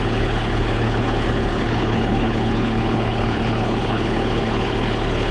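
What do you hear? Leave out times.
Engine of a boatyard boat lift running steadily, a constant low hum.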